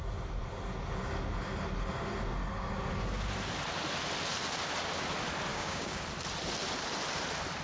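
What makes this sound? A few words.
ship engine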